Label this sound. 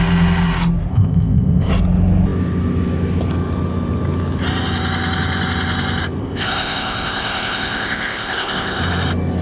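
grease gun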